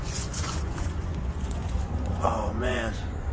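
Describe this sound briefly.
Footsteps rustling and crunching through dry leaf litter over a steady low rumble.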